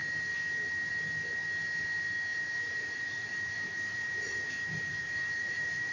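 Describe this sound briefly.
Background noise of the lecture recording: a steady high-pitched whine over an even hiss, with faint low sounds now and then.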